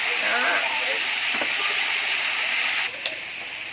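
Chicken wings frying in hot oil in a pan on a gas stove, a steady sizzling hiss that drops away about three seconds in.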